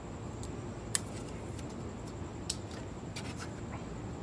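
Handling noise of a wing stabilizer plate being held and positioned against a car's rear wing: a sharp click a little over a second in, a softer click near the three-second mark, and a few faint ticks and rubs, over a low steady hum.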